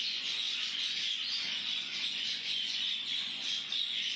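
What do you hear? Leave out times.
A flock of budgerigars chattering and squawking without a break in a dense, high twittering.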